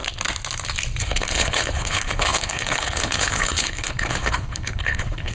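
HeroClix figure pack's printed plastic-and-card packaging being torn open and crumpled by hand: a dense, continuous run of crinkles and crackles.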